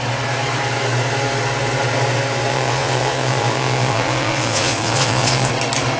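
Steady low mechanical hum, like a fan or appliance motor, under a light hiss. About four and a half to six seconds in come a few soft crinkles and clicks of a plastic shredded-cheese bag being handled.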